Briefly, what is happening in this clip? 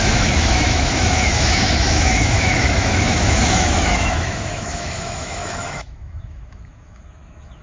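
A train passing close by.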